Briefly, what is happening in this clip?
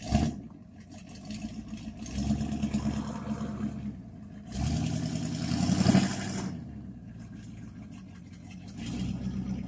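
Jeep J20 truck engine idling steadily.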